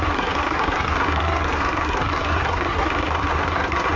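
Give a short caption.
Tractor engine running steadily at idle: an even low rumble with a thin steady tone above it.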